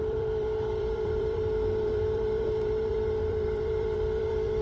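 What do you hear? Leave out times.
Steady mid-pitched hum of a running egg incubator.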